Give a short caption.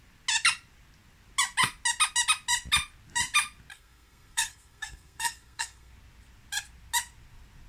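Squeaky plush dog toy squeaking as a small dog chews it: short, high squeaks in irregular bursts.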